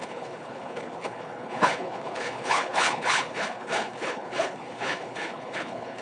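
Hand-shaping of a cherry guitar body: a single knock, then a run of short rubbing strokes of an abrasive tool on the wood, about three a second.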